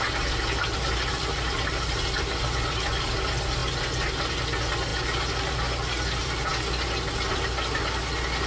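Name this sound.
deep fryer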